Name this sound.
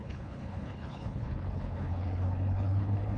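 vehicle engine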